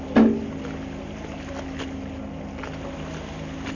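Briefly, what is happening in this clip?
Steady drone of a steel purse-seine fishing boat's engine and deck machinery while the net is hauled.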